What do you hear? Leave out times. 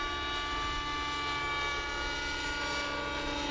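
Radio-controlled scale Hughes 500 model helicopter flying, its motor and rotor giving a steady whine made of several tones.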